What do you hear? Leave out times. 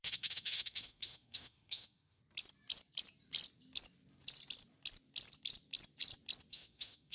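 Recorded songbird calls for tutoring caged songbirds: rows of sharp, high, rapidly repeated notes.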